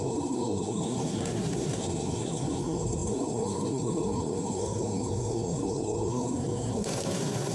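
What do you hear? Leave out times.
Insects trilling steadily at one constant high pitch over low outdoor background noise.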